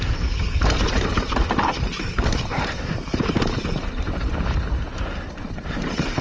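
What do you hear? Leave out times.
Mountain bike riding down a dirt forest trail: knobby tyres rolling and skidding over dirt, rock and roots, with the bike rattling and knocking over the bumps. Wind buffets the microphone.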